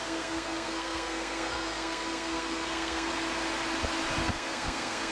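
Electric radiator cooling fans on a 1996 Ford F-150 running with a steady rushing whoosh, with the 4.9-litre inline-six idling underneath as a low rumble. A few dull thumps come near the end.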